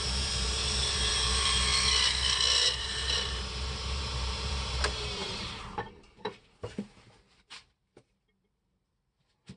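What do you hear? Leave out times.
Wood lathe motor running with a steady hum while a square carbide cutter scrapes inside the bore of a spinning ironwood burl blank, opening it out to fit a ring core.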